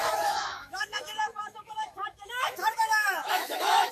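A crowd shouting slogans together: a long loud shout at the start and another from about two and a half seconds in, with talking between.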